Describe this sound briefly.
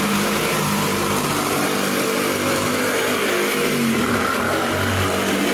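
Corded electric detail sander running against a wooden cabinet panel.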